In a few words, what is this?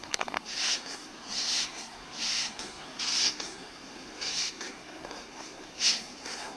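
leveling foot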